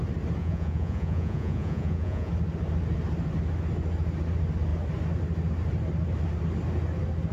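Steady low drone of a passenger ferry's engine, with the rushing wash of its churning wake.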